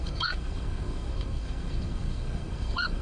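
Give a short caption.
European bee-eaters calling.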